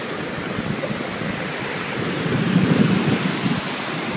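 Rough surf breaking on a sandy beach, a steady rush of waves that swells about halfway through, with wind buffeting the microphone.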